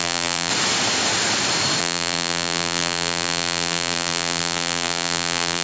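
Waterfall cascades rushing over tiers of rock into pools: a steady, even roar of falling water, with a faint thin high tone held over it.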